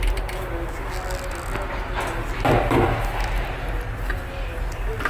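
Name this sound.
knock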